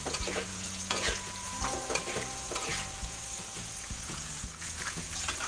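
Tofu cubes deep-frying in hot oil in a wok, sizzling steadily, while a metal spatula stirs them, scraping and clicking against the wok.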